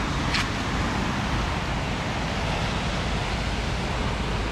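Steady wind rumbling on the microphone over surf breaking on the beach, with one short click about half a second in.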